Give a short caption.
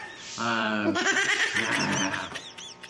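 A man laughing.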